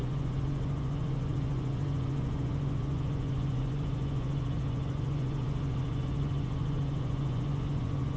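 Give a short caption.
Helicopter in flight: a loud, steady drone with a strong low hum running under a wide hiss.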